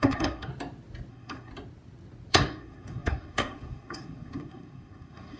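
Irregular clicks and taps of a screwdriver working the screws of a CPU heatsink fan, with a sharper knock about two and a half seconds in and another a second later.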